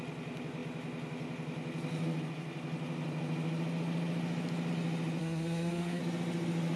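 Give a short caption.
1938 Buick Special's straight-eight engine running smoothly at a steady idle.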